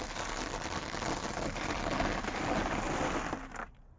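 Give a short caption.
A car tyre rolls over and crushes things.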